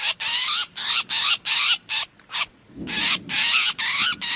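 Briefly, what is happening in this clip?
Drongo calling.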